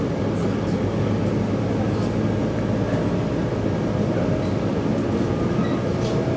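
Steady running noise inside a moving 485-series electric train: a continuous low rumble of wheels on track.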